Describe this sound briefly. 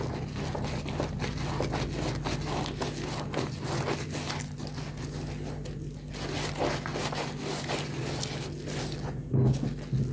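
A foam sponge being squeezed and worked with soap in sudsy water: wet squishing with a fine crackle of lather.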